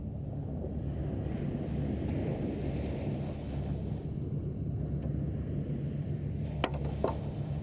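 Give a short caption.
A 2013 Jeep Wrangler JK's 3.6-litre V6 idling steadily, with gusts of wind buffeting the microphone.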